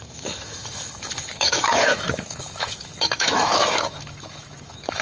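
Metal ladle stirring wet quail masala in a clay pot, scraping and clinking against the pot in a few strokes, the loudest about two seconds in and again around three to four seconds in.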